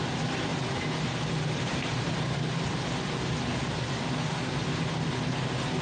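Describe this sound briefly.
Steady mechanical hum of a warehouse store's refrigerated display cases and ventilation.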